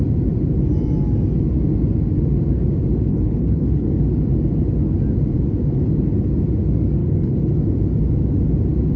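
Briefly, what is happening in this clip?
Steady, loud cabin drone of a jet airliner in flight after takeoff: engine noise and rushing airflow heard from inside the cabin, deep and unchanging.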